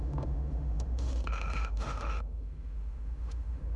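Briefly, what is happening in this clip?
A low, steady rumble with scattered short metallic clicks from a ratchet and socket extension tightening a steering-wheel nut on the steering column.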